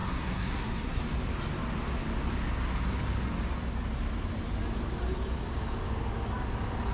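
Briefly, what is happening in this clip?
City bus engine running close by as the bus pulls past, over steady street traffic.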